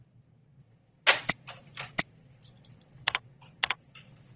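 A handful of sharp, unevenly spaced clicks from computer keyboard keys and mouse buttons, starting about a second in after a near-silent stretch.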